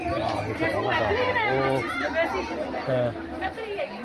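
People talking, several voices overlapping in casual chatter.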